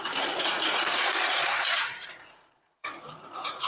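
Wheeled engine stand, loaded with an engine, rolling on its casters across a concrete floor with a dense rattling clatter. It pauses briefly just after two seconds in, then rattles on.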